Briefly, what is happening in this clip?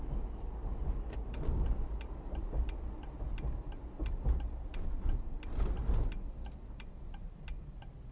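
Car driving, heard from inside the car.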